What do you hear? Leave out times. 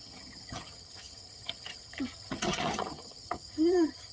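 A steady high-pitched insect chorus of crickets or cicadas, with a few short rising-and-falling calls and scattered knocks and rustles over it.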